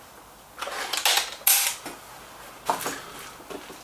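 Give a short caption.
SMK XS36 air rifle being handled and readied.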